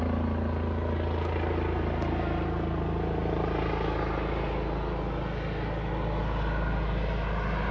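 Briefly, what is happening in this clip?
Police Scotland's Eurocopter EC135 helicopter circling overhead.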